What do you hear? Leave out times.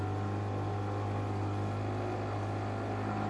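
A boat's engine running steadily at constant speed with a low, even hum.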